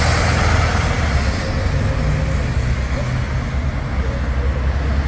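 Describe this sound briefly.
Diesel city buses on the road.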